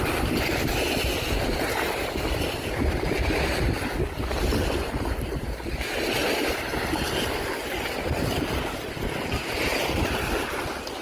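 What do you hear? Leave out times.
Small Baltic Sea waves washing up and breaking on a sandy beach.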